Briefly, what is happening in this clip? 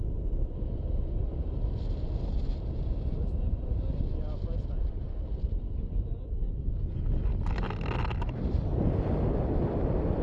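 Wind buffeting the microphone of a pole-mounted camera on a tandem paraglider in flight, a steady, low-heavy rumble of rushing air.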